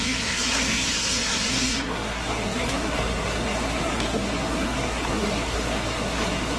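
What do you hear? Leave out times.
Tractor engine running steadily as it drives a PTO sawmill.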